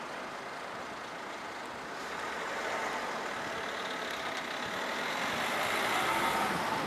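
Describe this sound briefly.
Street traffic.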